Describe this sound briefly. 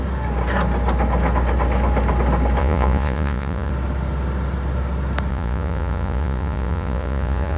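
Hitachi EX120 tracked excavator's diesel engine running steadily while the machine works.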